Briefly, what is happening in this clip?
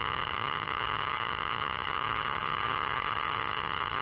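Motorcycle cruising at a steady speed: a constant rush of wind and engine noise on a bike-mounted camera's microphone, with no change in pitch or level.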